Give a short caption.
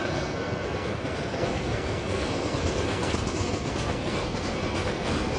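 Container freight train passing through at speed: a long rake of container wagons with the wheels clattering rhythmically over the rail joints.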